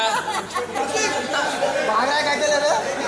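Chatter of several voices talking over one another at once, none standing out clearly.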